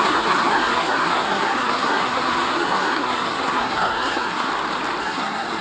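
Large audience applauding in a big hall: a dense, steady clatter of many hands clapping, which begins to die away near the end.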